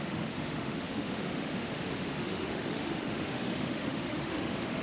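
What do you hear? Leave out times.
The Manavgat Waterfall, river water pouring over a wide, low rock ledge, heard up close as a constant, even rush of water.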